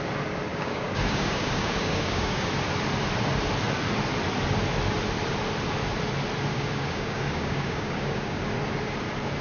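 Chicken pieces frying in oil in a covered pan, an even sizzle that turns suddenly louder and brighter about a second in, once the pan's lid is opened.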